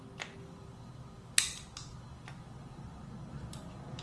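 SCCY CPX-1 9mm pistol being dry-fired by hand: a few small clicks from the trigger and action, with one sharper click about one and a half seconds in, as the trigger is squeezed slowly through its long take-up to the wall and break.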